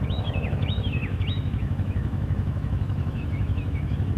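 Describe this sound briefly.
Mooney M20 single-engine plane's piston engine droning steadily at low power on its landing approach.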